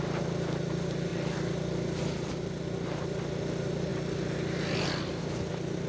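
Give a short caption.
Small motorcycle engine running at a steady cruising speed while riding, with wind and road noise.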